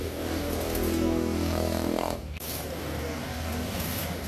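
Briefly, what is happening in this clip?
Stick (arc) welding with a Daiden 200-amp welding machine.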